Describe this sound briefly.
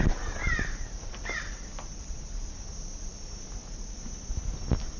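Common marmosets calling.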